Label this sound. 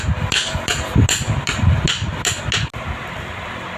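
tapping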